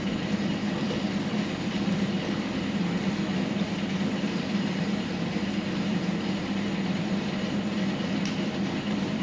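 Steady low mechanical hum with a light hiss, unchanging throughout, with a faint click near the end.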